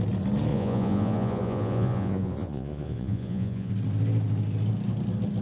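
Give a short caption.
Datsun 1200 pickup's swapped-in Toyota Corolla four-cylinder engine revving hard, its pitch climbing and dropping several times, as the rear tyres spin in a smoky burnout.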